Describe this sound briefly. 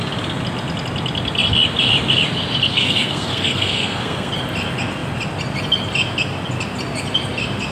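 Birds chirping.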